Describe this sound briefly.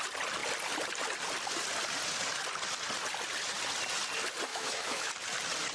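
Shallow river water splashing and running steadily as a jaguar wades and drags a freshly killed caiman through it.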